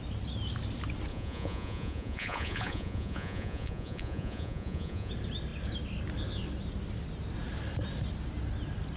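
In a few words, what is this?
water splash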